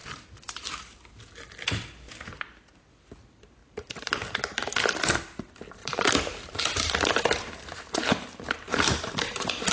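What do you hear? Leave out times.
Fingers pressing and scooping slime out of the wells of a plastic palette tray, with dense sticky crackling.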